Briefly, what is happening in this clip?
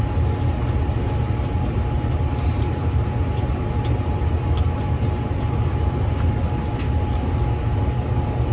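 Steady low hum and rumble of a small fan motor running, with a faint constant whine over it.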